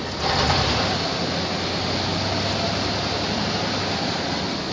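1999 GMC Sonoma pickup running in drive with its wheels spinning freely off the ground: a steady engine and driveline drone that gets louder about half a second in.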